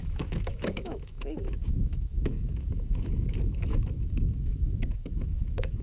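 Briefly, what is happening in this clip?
Wind rumbling on the microphone, with scattered sharp clicks and knocks from an angler casting and reeling with a rod and reel on a bass boat's deck.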